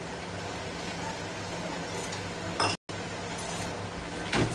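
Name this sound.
steel bowl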